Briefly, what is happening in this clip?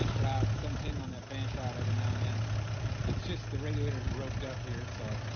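The 1988 Toyota FJ62 Land Cruiser's 3F-E inline-six running rough after years of sitting, its steady idle dipping and swelling now and then. The owner traces the rough running to the airflow sensor.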